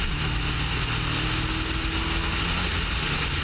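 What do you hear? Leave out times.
Mazda Miata race car's engine running hard on track.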